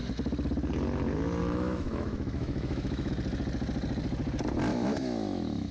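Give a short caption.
Motorcycle engine running close to the microphone with a fast, even pulse.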